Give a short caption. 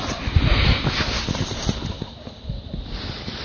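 Footsteps and rustling on dry grass and stubble.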